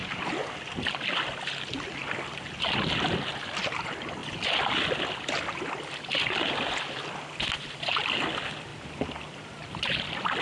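Choppy water slapping and splashing irregularly against a sea kayak's hull close to the microphone, over a steady rush of wind; one sharp slap about two-thirds of the way through is the loudest.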